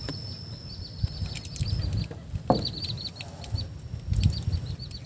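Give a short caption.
Rice-field ambience: steady high buzzing and fast chirping trills, likely insects.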